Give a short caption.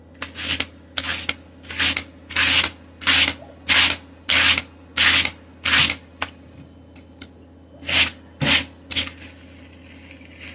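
Two wire-bristled dog brushes drawn against each other to card shed dog fur.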